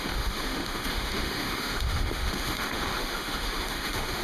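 Dog sled gliding along a packed snow trail: a steady hiss of the runners sliding over snow, with scattered small clicks and crunches.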